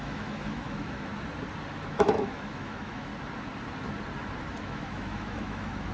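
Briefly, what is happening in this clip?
Steady low background noise.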